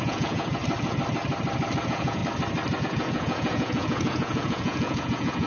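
A small fishing boat's engine running at a steady speed, with a fast, even beat.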